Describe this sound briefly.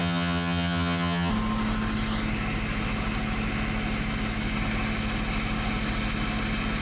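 Fire engine's motor running steadily, driving the pump that feeds the hoses.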